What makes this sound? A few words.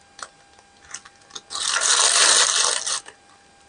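plastic bag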